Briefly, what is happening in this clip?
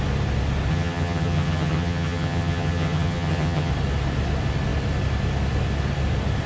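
Steady helicopter cabin noise in flight: a constant low rotor drone with a faint steady high whine above it.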